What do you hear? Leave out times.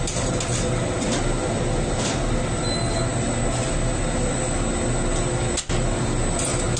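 Steady mechanical noise of bakery machinery running, a rotating bread oven and a dough sheeter, with a thin high whine and scattered light clicks and taps of dough handling.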